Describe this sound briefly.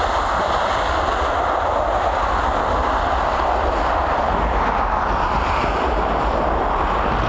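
Boeing 717's two rear-mounted Rolls-Royce BR715 turbofans on the takeoff roll.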